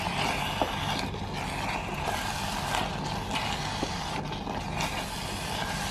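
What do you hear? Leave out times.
Metal spoon stirring and scraping a wet paste around a stainless steel pot, with a few sharp clinks against the pot's side.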